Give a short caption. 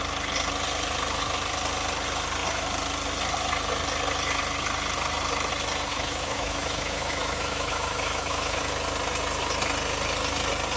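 Engine of a walk-behind crop reaper running steadily under load while its reciprocating cutter bar and conveyor cut through a standing crop.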